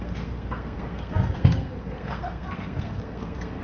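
Restaurant table noise: scattered clicks and clinks of chopsticks, ladles and dishes against a murmur of voices and a steady low room hum, with one louder clack about one and a half seconds in.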